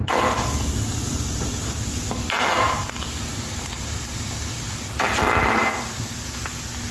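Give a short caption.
Chicken legs sizzling in hot oil as they are laid one by one into a stainless steel frying pan.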